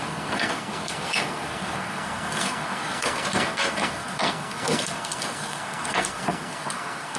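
Scattered sharp plastic clicks and knocks as a car's front bumper cover is pushed and fastened back onto the fender, with a burst of several in quick succession in the middle.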